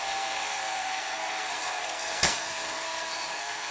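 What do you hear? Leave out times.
Concrete mixer truck running: a steady mechanical whine of several held pitches, one of which slowly drops. A few sharp knocks cut across it.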